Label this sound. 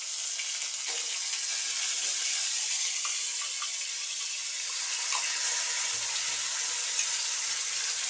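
frying paste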